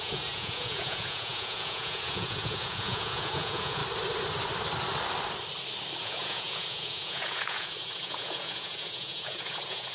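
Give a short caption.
Steady high-pitched insect chorus of summer cicadas or crickets.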